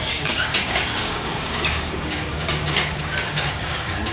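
Xiangqi pieces clicking against one another and on a wooden board: a run of small, sharp, irregular clicks.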